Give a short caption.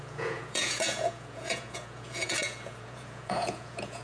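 Metal cups and an aluminium jug knocking and clinking on a stainless-steel counter: a handful of sharp clanks with a short ring.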